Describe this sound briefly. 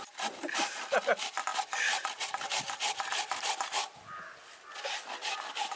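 White radish (mooli) being grated on a stainless steel grater into a steel bowl: quick repeated strokes of the radish against the metal blades.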